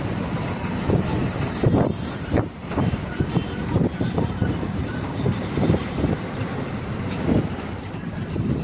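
Inside a moving city bus: steady engine and road rumble, with frequent knocks and rattles from the bodywork and fittings as it rolls along.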